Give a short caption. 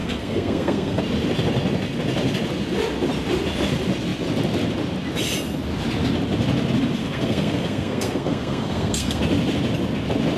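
Freight train cars rolling past.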